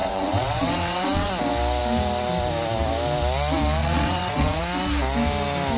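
Petrol chainsaw cutting through a konara oak log, its engine pitch rising and sagging every second or so as the bar is pressed into the cut. The chain has gone dull, perhaps from cutting sand in the wood, so it cuts poorly when pushed too hard.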